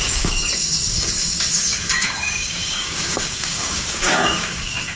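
Wild songbirds singing: scattered short high chirps and a rapid descending trill near the start. About four seconds in comes one louder, harsh burst lasting a fraction of a second.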